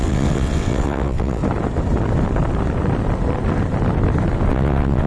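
Wind buffeting the microphone on a moving motorcycle, with the engine running underneath as a steady rumble.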